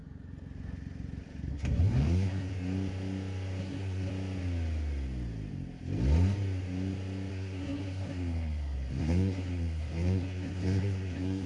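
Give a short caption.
A VW Polo 6R's 1.2 CGPB three-cylinder petrol engine being revved in about five quick throttle blips.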